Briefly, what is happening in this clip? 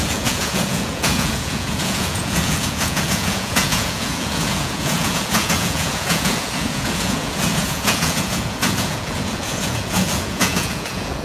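Norfolk Southern autorack freight cars rolling past over a railroad diamond crossing, their wheels clacking over the rail joints in a steady train rumble.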